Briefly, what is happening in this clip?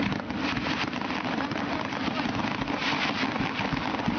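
Aerial fireworks display going off in a dense, rapid barrage: many shell bursts and crackles overlapping with no break.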